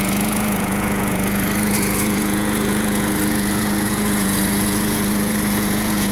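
MTD Lawn Chief push mower's 3.75-horsepower engine running at a steady speed as the mower shreds dry leaves and grass, debris blowing out of the side discharge chute.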